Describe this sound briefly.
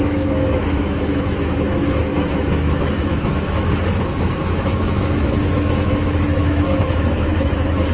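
Three-wheel road roller's diesel engine running steadily as the roller travels slowly over gravel: a constant low drone with a faint steady whine above it.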